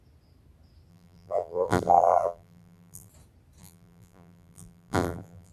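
A caged spotted dove gives a short low coo about one and a half seconds in. Sharp knocks and light ticks come from the bird shifting in its wire cage, the loudest knock about five seconds in.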